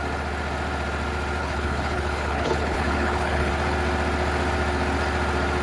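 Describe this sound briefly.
Wood-Mizer portable band sawmill's engine running steadily.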